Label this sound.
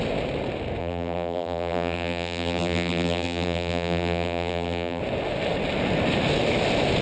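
wind noise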